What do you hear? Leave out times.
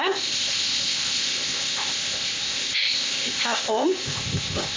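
Chopped onion, peppers and grated carrot sizzling steadily in oil in a nonstick frying pan, stirred with a wooden spoon.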